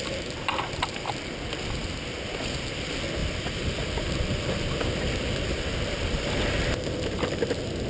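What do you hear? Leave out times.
Longboard wheels rolling over asphalt, a steady low rumble that swells a little as the board gains speed, with a few sharp clicks.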